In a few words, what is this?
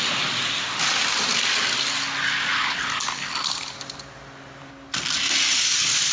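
toy car track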